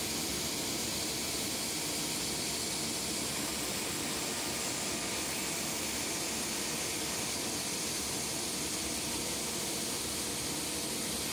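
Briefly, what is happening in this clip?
Steady, loud turbine-like hiss and whine of a Boeing 747's running systems during a flaps check.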